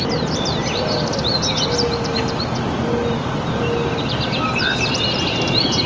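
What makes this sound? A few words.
songbird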